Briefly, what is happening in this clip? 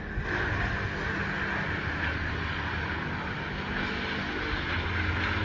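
A steady engine drone with a constant low hum under a rushing noise.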